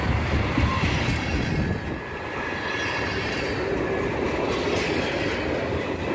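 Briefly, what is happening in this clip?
Freight-train tank cars rolling past close by: steel wheels clacking over the rail joints in a repeating beat as each car's wheel sets go by, with some wheel squeal.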